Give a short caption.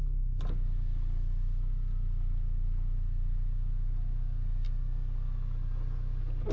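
Inside the cabin of a 1988 BMW M3 on the move: its four-cylinder engine and the road give a steady low rumble.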